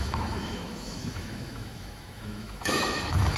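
Badminton rally on a wooden sports-hall court. It is quiet at first with a couple of faint taps; about two and a half seconds in come sharp racket strikes on the shuttlecock, thudding footsteps and short squeaks of shoes on the floor.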